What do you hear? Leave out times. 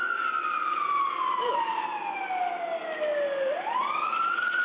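Police car siren: a few quick rising yelp chirps.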